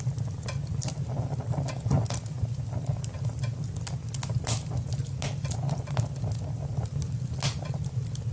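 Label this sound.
page turning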